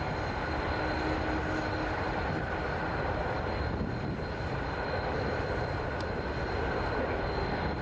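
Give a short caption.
Japan Airlines Boeing 747 jet engines running as the airliner comes in to land, a loud whine whose tones slide down in pitch as it passes.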